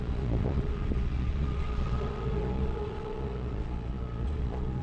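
Steady low outdoor rumble, like distant traffic, with a faint steady hum over it and a few light clicks about half a second in.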